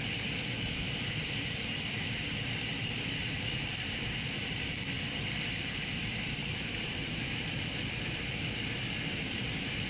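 Steady machine noise: an even hiss over a low hum at one unchanging level.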